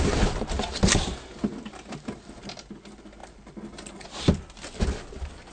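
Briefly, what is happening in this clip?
A large cardboard box being handled and shifted.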